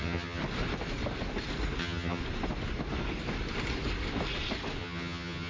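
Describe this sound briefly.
Freight ore train hauled by Alco RS-2 diesel locomotives rolling steadily, its wheels clicking over the rail joints.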